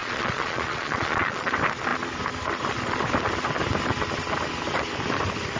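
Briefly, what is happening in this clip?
75-horsepower outboard motor driving a fibreglass speedboat at a steady speed, with wind buffeting the microphone.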